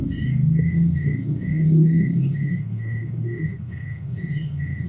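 Insects chirping in a steady rhythm of short high pulses, about two or three a second, over a low steady hum.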